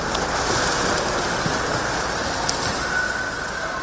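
Swimmers splashing through the water in an indoor pool, a steady wash of splashing.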